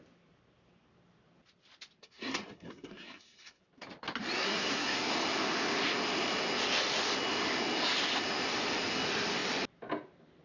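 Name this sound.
workshop noises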